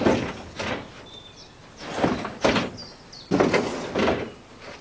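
Unbolted aluminium hard-top roof of a Land Rover Series 3 being shoved and lifted on the body: several rough bursts of metal scraping and knocking, each under a second long. The loudest come near the start and about three and a half seconds in.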